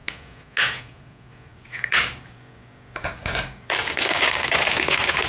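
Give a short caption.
Plastic cosmetic jars and tubes being handled and set into a small wire cart: scattered sharp clicks and taps.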